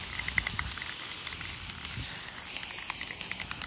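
Aerosol spray-paint can hissing as it sprays paint onto an engine cover, with a scatter of light ticks over the steady hiss.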